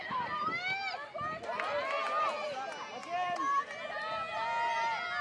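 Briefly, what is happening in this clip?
Several people's voices shouting and calling over one another, with no words clear.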